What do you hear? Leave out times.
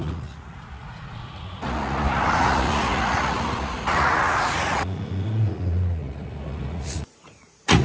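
Vehicle noise around a roadside breakdown recovery: motorway traffic and the recovery truck running, changing abruptly a few times.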